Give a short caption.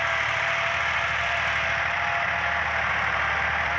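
Massey Ferguson 260 turbo tractor's diesel engine running steadily under load while pulling a tillage implement through the soil.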